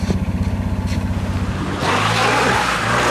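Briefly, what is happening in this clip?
Fiat 500 stuck in snow, its engine held at revs while the front wheels spin without grip.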